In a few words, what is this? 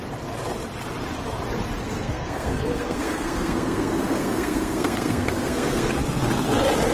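boat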